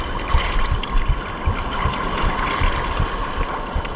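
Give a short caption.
Shallow sea water sloshing and splashing around a wading angler, with wind buffeting the microphone in frequent low thumps.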